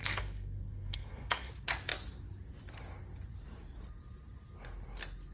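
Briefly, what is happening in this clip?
Ratchet wrench clicking in quick, even runs as oil pan bolts are run down on an engine, with scattered clinks of bolts and metal parts.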